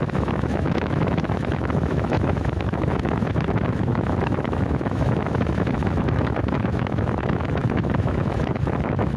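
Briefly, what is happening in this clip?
Steady wind rushing over the microphone of a motorcycle ridden at about 45 km/h, with the bike's engine running underneath.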